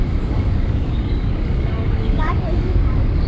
醉月湖, National Taiwan University - At the lake
At the university, Bird sounds, Goose calls